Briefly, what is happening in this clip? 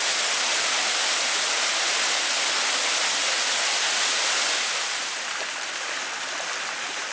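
Mountain stream in spate after a heavy storm, rushing over rocks in white-water cascades: a loud, steady rush of water.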